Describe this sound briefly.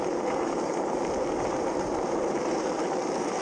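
Skateboard wheels rolling steadily over asphalt, heard close to the board.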